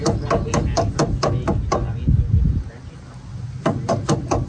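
Regular clicking from a wheel hub being turned by hand, about four to five clicks a second. It stops about two seconds in and starts again near the end.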